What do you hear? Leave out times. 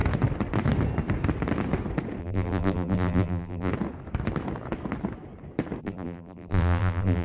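Fireworks display.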